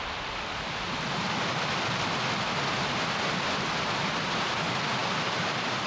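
Rushing water of a river in a rapid, a steady noise that swells about a second in and fades away near the end.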